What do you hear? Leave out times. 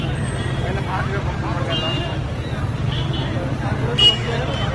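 Dense crowd babble: many voices talking and calling out at once, none standing out, over a steady low rumble.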